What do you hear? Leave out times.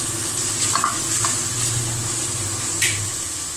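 Spiced onion-tomato masala sizzling as it fries in oil in an aluminium pressure cooker.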